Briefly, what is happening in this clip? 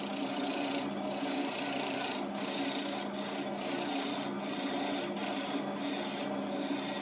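Wood lathe running with a turning tool cutting into the spinning wooden vase blank: a steady motor hum under a continuous hissing, scraping cut, with a few brief breaks where the tool eases off the wood.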